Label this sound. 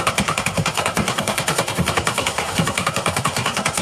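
spatulas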